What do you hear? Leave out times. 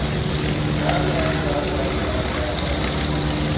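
Sports-hall ambience: a steady low hum and hiss, with faint children's voices in the background.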